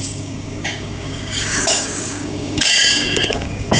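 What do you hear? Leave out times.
Budgerigar preening close by: a run of small clicks and rustles from its beak and feathers, with a few soft chirps mixed in.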